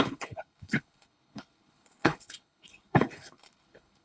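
Sharp taps and clicks from handling a paper trimmer and a strip of cardstock: a quick cluster at the start, then single knocks about two and three seconds in.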